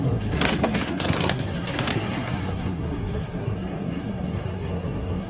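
Coin-operated gumball game machine rumbling as its handle is turned and the gumball rolls along its plastic track, with a burst of clattering about half a second in.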